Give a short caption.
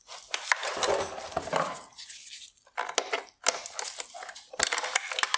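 Sharp plastic clicks, knocks and scraping as a wiring harness and its clips are worked loose from a plastic headlight housing by hand and with pliers, with the wires rustling against the housing.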